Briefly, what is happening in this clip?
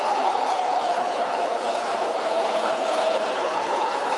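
Two São Paulo Metro trains on elevated track, one departing and one arriving: a continuous rumble and clatter of wheels on rail. A traction-motor whine rises early on as the leaving train speeds up. Later a whine falls as the arriving train slows into the station.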